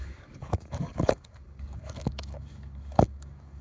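Handling noise of a phone camera being picked up and repositioned: scattered clicks and knocks, the loudest about three seconds in, over a low steady rumble.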